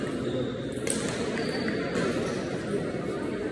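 Table tennis ball being hit back and forth in a rally: a few sharp clicks of ball on bat and table over a steady background of crowd chatter.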